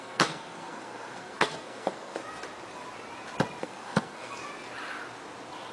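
A basketball bouncing on hard-packed ground as it is dribbled and retrieved: about six sharp thuds spaced irregularly, a second or so apart, with a quick pair near the middle.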